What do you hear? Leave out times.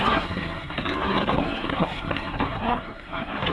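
Mountain bike riding a rough trail.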